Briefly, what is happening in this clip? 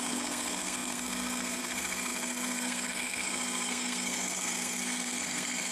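McNaughton Center Saver coring blade in a steady plunge into a bowl blank spinning on a wood lathe: a continuous cutting hiss over the lathe motor's steady hum.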